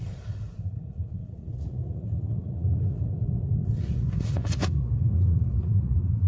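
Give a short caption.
Vehicle cabin.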